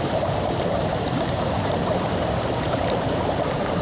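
Shallow river running fast over gravel and stones: a steady rush of flowing water, with a constant thin high-pitched whine above it.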